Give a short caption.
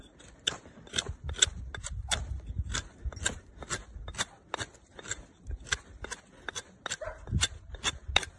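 Survival knife blade shaving a point onto a wooden stick.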